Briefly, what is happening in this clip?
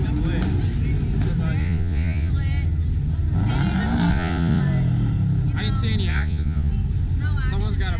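A car engine running at low revs under scattered voices.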